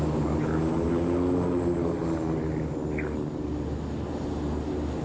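Boeing 737-8 MAX's CFM LEAP-1B jet engines at climb power after takeoff: a loud, steady rumble with a droning tone whose pitch sways slightly.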